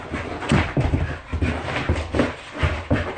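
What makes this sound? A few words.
dog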